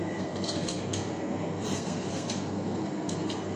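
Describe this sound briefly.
Knife cutting through a ripe mango: many short scraping and tapping strokes in irregular runs as the blade slices the flesh off, over a steady background hum.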